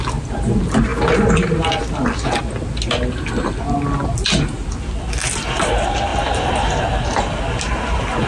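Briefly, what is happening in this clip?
A person biting into and chewing a crunchy fried egg roll: faint, scattered crunches and mouth sounds.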